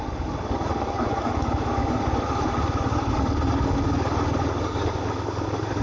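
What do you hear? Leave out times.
Yamaha MT-15 motorcycle's single-cylinder engine running steadily under way, with a low rumble of road and wind.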